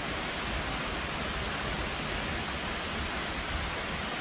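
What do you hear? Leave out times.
Heavy rain pouring down steadily, a dense even hiss.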